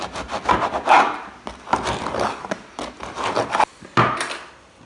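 A knife sawing back and forth through the crust of a loaf of bread on a wooden cutting board, with rapid crackling, scraping strokes. A single sharp knock comes about four seconds in.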